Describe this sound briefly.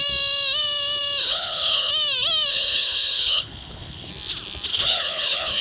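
Kazoo being played in several buzzy phrases with short breaks between them, the pitch wavering and gliding up and down.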